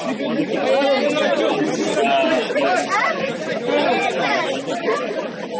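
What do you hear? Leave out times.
Several people's voices calling out and talking over one another.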